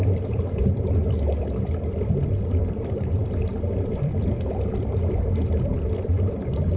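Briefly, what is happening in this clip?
Flowing river water heard from below the surface: a steady, low, dull rush of current with a faint bubbling over the pebble bed.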